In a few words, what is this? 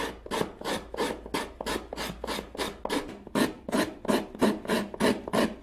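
wood scraper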